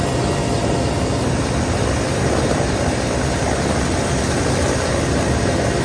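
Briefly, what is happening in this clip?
Helicopter rotor and engine noise heard from inside the cabin at the open door, loud and steady.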